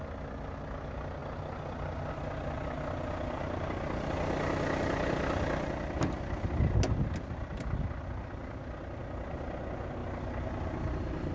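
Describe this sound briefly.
Renault T480's 13-litre straight-six diesel idling steadily.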